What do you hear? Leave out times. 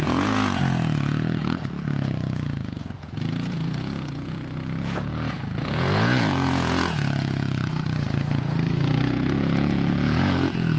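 Honda CRF110 pit bike's small single-cylinder four-stroke engine running as it is ridden around a dirt track. The revs rise and fall with the throttle while the bike stays in one gear, with the stock exhaust sounding fairly quiet.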